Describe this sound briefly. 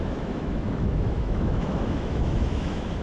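Sea surf washing over rocks and up a sandy beach, a steady rushing wash with no single break standing out. Wind buffets the microphone, adding a low rumble.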